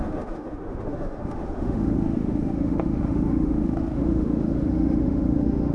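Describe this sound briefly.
Yamaha motorcycle engine running steadily at road speed on a gravel road, heard from the rider's seat.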